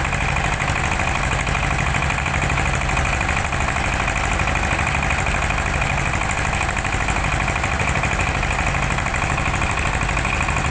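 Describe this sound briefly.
Engine running steadily with a fast, even clatter while the water truck's tank is filled.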